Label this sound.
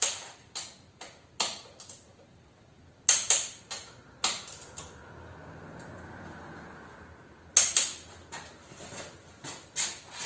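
wrench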